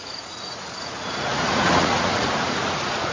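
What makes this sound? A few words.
waves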